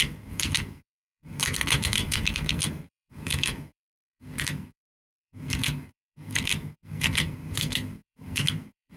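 Georgi stenographic keyboard keys clacking as chords are pressed: short clusters of quick clicks, one stroke after another with brief pauses, and a faster run of strokes about a second in.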